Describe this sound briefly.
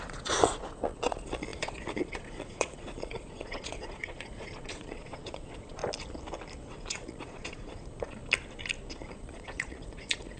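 A person bites into a homemade double-patty cheeseburger with lettuce.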